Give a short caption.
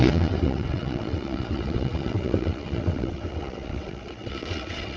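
SM42 diesel-electric shunting locomotive running light.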